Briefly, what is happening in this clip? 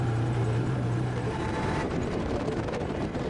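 ATV running along the trail: engine hum and tyre noise over the bridge deck and gravel.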